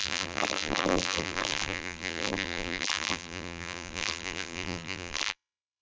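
Bristle brush spreading and dabbing Citristrip paint-stripping gel over the painted wooden sides of a box, a series of short strokes at irregular intervals. The sound cuts off suddenly about five and a half seconds in.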